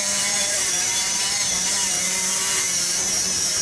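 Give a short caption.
Angle grinder with a cutting disc slicing through 6 mm mild steel plate: a steady, unbroken motor whine with the disc grinding into the steel. The cut is sped up to about two and a half times.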